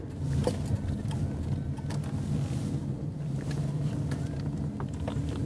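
Patrol car's engine and road noise heard from inside the cabin as the car drives slowly, a steady low hum with a few scattered light clicks.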